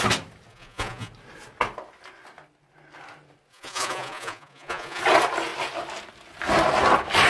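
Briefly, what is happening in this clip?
Irregular scraping and scuffing of a person's clothes and boots on rock while squeezing through a tight cave passage.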